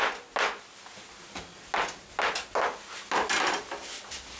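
A cleaver chopping through soft samosa dough and knocking on the table top: a series of sharp knocks, two quick ones, a pause of about a second, then four more in quicker succession.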